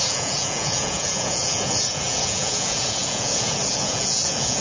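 Gas torch flame hissing steadily as it heats the clamped cast-iron body of a bent Record 010 rebate plane, softening it so the bend can be pulled straight.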